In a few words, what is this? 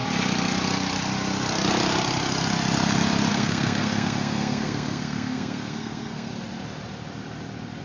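engine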